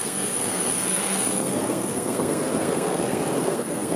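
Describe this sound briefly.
Helicopter in flight.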